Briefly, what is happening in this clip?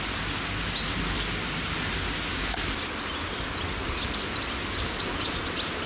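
Outdoor ambience.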